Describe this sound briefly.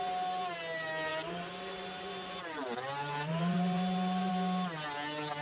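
Benchtop thickness planer running with a steady, high-pitched motor whine.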